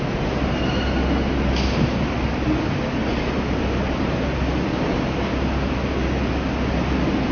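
Steady low hum and room noise from a live church-hall sound system with open microphones, with one click about one and a half seconds in.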